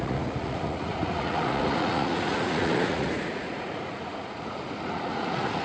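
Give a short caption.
Small sea waves breaking and washing in at the shoreline.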